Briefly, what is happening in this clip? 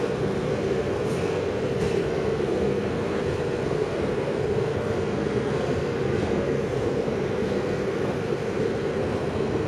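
New York City Subway Q train heard from inside the car as it rolls into the terminal: a steady rumble of wheels on rail.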